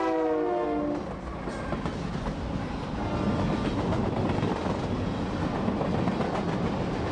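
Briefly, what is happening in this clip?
Union Pacific diesel freight train passing close by.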